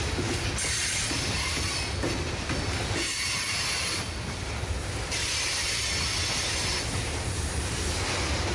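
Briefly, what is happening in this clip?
Freight train of coal hopper cars rolling past close by: a steady rumble and clatter of steel wheels on the rails.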